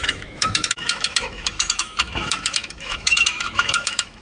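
Lever-operated ratchet winch being pumped by hand, its pawl clicking in quick runs, stroke after stroke, as it hauls a heavy wooden mast along the deck. The clicking stops abruptly at the end.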